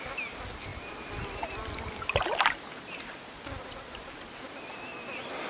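Kayak paddle working quietly through calm water, with a brief splash and drip about two and a half seconds in.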